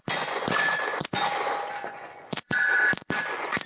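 A quick string of about ten gunshots at irregular spacing, several followed by the clear ringing of hit steel targets. The recording briefly cuts out right after some of the loudest shots.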